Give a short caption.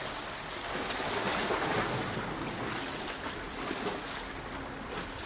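Sea waves washing and sloshing against a tetrapod breakwater, swelling up several times, with wind buffeting the microphone.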